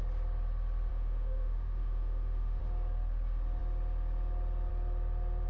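Skid steer engine running steadily, heard from inside the cab.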